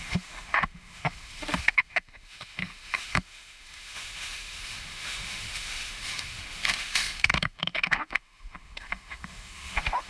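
Wind rumbling on the microphone while a kiteboard skims over choppy water, with irregular sharp splashes and slaps of spray.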